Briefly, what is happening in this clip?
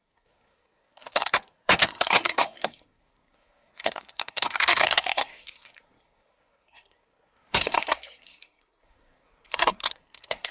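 A car tyre rolling over and crushing small objects one after another, including metal tins and plastic toy planes.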